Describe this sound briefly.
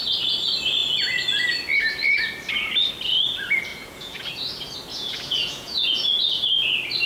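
Small songbirds chirping and singing in a dense, overlapping chorus of quick high notes and trills.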